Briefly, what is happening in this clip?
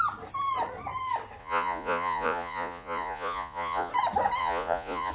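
Three-week-old puppies whining and squealing in a rapid string of short, high calls.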